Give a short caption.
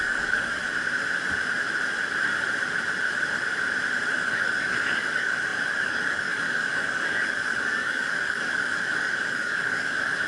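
Steady rushing of white-water river rapids over rocks.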